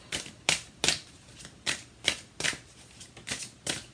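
A deck of oracle cards being shuffled by hand, the cards giving a faint series of short slaps, two or three a second.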